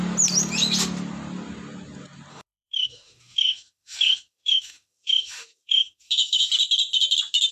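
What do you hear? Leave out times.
Long-tailed shrike singing vigorously.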